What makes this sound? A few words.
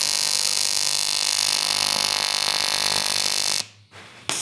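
TIG welder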